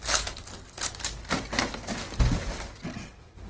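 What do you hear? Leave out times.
Trading card pack wrappers crinkling and tearing open, a quick run of crackles and rustles.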